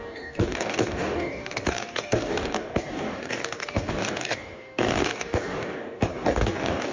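Aerial fireworks bursting overhead: a string of sharp bangs, roughly one or two a second and sometimes in quick pairs, with crackle between them.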